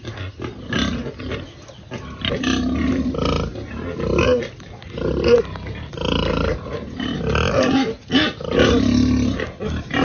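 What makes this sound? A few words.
pig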